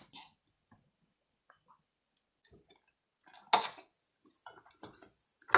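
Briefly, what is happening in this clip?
Metal spatula tapping and scraping against a metal pan while fried bread slices are turned in milk.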